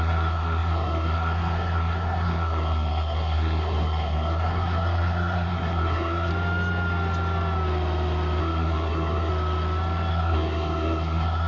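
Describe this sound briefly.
Oliver 77 tractor's six-cylinder engine running steadily under load while pulling a plow.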